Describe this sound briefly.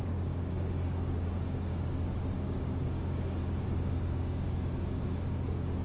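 Ikarus C42 microlight's engine and propeller running steadily in flight, a low drone.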